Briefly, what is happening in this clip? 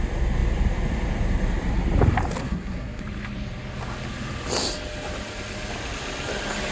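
2011 Suzuki SX4's 2.0-litre four-cylinder engine idling with the air conditioning switched on, first heard as a low rumble from inside the car.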